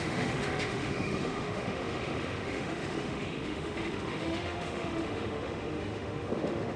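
Steady outdoor street background noise with a low hum and faint distant voices; no distinct event stands out.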